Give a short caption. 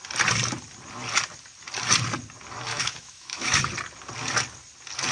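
Electrolux LDD16 16 kg top-load washing machine agitating a load at its extra-low water level.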